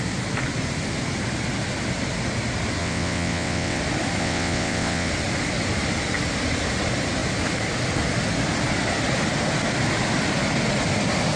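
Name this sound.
waterfall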